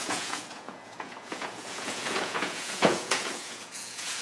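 Packing paper rustling and crinkling as a wrapped item is pulled out by hand, with one sharp click about three seconds in.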